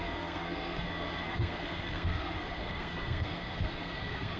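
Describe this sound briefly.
Microlight trike's engine and pusher propeller running steadily while the trike rolls across grass, with a rough low rumble underneath.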